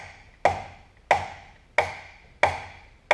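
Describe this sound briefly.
Steady hammer blows on the cast-iron drill press, driving out a stuck pin.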